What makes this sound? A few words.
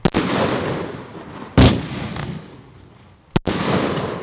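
firework cake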